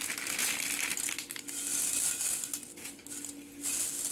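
Dry ragi vermicelli rustling and crackling as it is tipped from its plastic packet into a stainless steel bowl and broken apart by hand, with the packet crinkling. The rustle is busiest in the first couple of seconds, with a sharp crackle about half a second in, and thins out toward the end.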